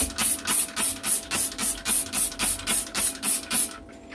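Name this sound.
rubbing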